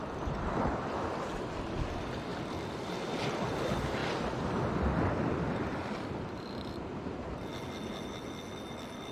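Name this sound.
waves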